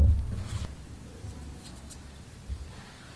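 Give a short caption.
Gloved hands lifting wet-battered tofu cubes and dropping them into a glass bowl of dry flour: a few soft knocks and rustles.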